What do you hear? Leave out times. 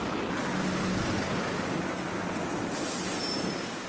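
Street traffic with double-decker buses: a steady engine rumble and road noise.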